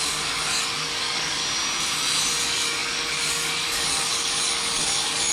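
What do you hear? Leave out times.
Hand hammer striking hot steel on an anvil in quick runs of blows, over a steady low hum.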